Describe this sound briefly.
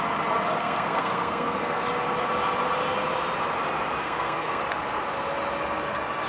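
Trenitalia ETR 104 'Pop' electric multiple unit pulling away and accelerating, its traction motors whining in slowly rising tones over the rumble of wheels on the rails, gradually fading.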